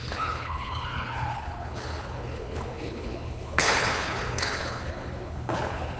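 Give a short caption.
Jai alai ball (pelota) striking the court wall with two sharp, loud cracks, each with a short echo.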